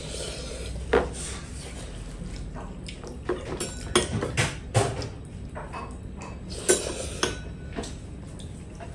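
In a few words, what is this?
dishes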